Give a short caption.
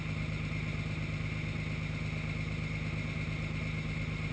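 A truck engine idling steadily.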